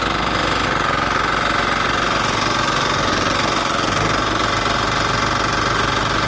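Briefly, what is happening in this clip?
Small engine of a walk-behind double-drum roller running steadily as the roller compacts a layer of soil.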